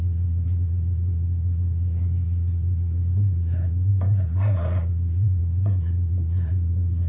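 Wooden spatula stirring thick rice pudding in a pan, scraping and rubbing softly against the pan, over a steady low hum. Brief louder rustling patches come about halfway through and again near the end.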